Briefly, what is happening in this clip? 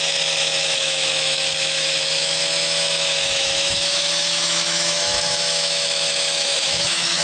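Angle grinder with a cup wire wheel running steadily at speed, a constant whine over a hiss, while it brushes dross off plasma-cut steel brackets.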